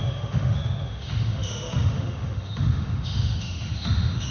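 Basketball being dribbled on a gym floor, repeated thuds a half second to a second apart, with sneakers giving short high squeaks.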